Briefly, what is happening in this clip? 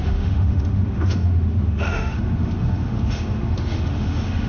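Steady low rumble of a moving intercity bus heard from inside the cabin: engine and road noise in slow traffic.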